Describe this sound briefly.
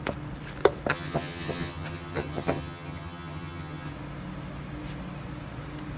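Close-up handling of a paracord lure: scattered rustles and clicks.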